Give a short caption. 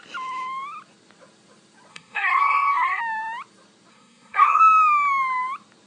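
Puppy howling.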